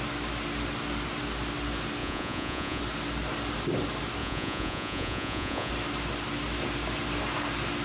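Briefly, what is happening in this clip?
Chicken and Baguio beans (green beans) sizzling in a wok as they are stir-fried, with a metal spoon scraping and knocking against the pan now and then.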